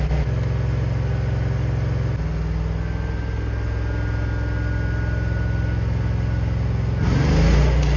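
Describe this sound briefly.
Miller Trailblazer engine-driven welder's engine running steadily, its note stepping up and down several times.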